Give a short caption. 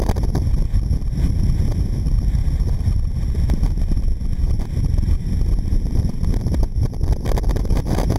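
Wind buffeting the microphone of a camera on a moving vehicle, over a low rumble of road and engine noise.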